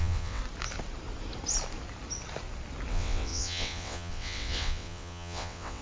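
Wild birds chirping in a sal forest, with short high calls repeating every second or so. A low rumble fades out in the first half second.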